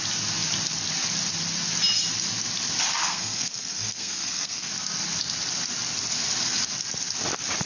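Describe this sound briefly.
Flour-coated tofu balls deep-frying in hot oil in a wok, a steady sizzle throughout, with a metal spatula now and then scraping and knocking against the pan as the balls are turned.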